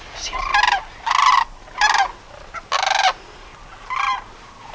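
Sandhill cranes calling as they come in: a series of about five short rolling calls, roughly a second apart, the loudest about three seconds in.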